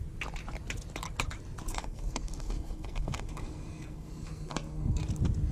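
Irregular sharp clicks and crackles from handling a hooked red snapper and its leader line at the boat's side, over a low rumble and faint steady hum.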